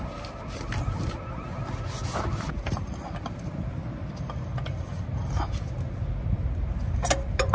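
Scattered clicks, clinks and short scrapes, thickest near the end, over a steady low rumble.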